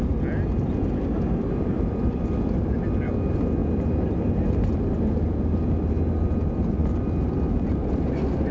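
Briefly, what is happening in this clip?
Airbus A320 cabin noise heard from a seat over the wing.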